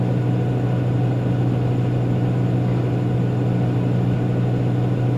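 Steady low hum with a haze of hiss: the room's background noise, with no distinct strokes or knocks.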